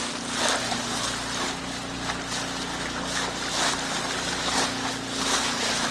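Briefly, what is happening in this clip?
A small boat's engine idling with a steady hum, over the irregular wash and splash of sea water.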